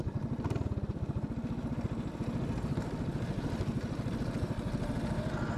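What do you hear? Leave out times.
Mini bike's small engine running steadily as the bike is ridden, its pitch drifting up and down with the throttle.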